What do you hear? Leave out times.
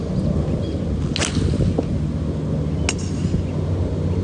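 A Callaway Rogue ST Max iron striking a golf ball.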